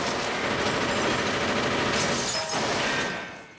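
A long burst of rapid gunfire that fades out near the end.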